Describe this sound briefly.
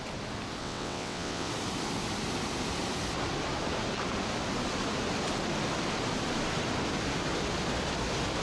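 Steady rushing of rough sea surf breaking on a rocky shore below.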